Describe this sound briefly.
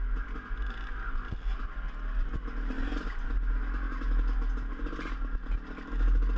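Dirt bike engine running as it is ridden over a rough trail.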